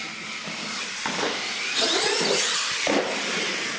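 Radio-controlled monster truck's motor and drivetrain whining as it drives, the whine rising in pitch about two seconds in, with a couple of sharp knocks.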